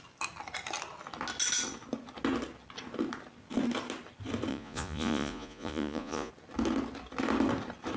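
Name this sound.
ice chewing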